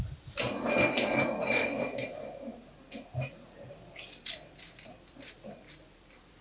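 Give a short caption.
Small plastic draw balls rattling and rolling against a glass bowl.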